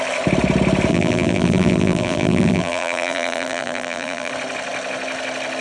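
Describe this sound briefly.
A small motor buzzing steadily with a rapid rattle.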